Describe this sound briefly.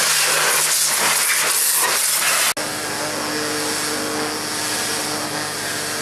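Electric pressure washer jet hissing loudly as it blasts water onto surfaces, with a steady hum underneath.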